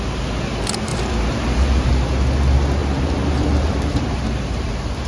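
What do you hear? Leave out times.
Outdoor city ambience.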